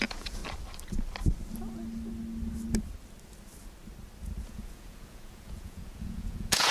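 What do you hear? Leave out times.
Footsteps and gear knocking as hunters walk over frosty ground.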